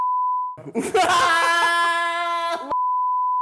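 A steady 1 kHz censor bleep, then a long drawn-out vocal sound, then a second bleep near the end: the answer is bleeped out.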